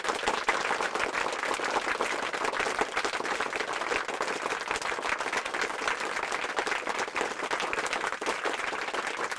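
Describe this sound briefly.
Applause.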